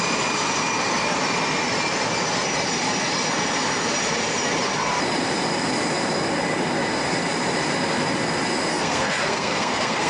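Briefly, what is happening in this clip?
Jet aircraft engines running on a flight line: a steady rushing noise with several high, steady turbine whines.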